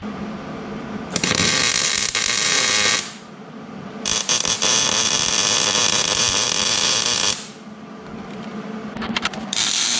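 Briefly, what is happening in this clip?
Metal-shop power tools working steel plate.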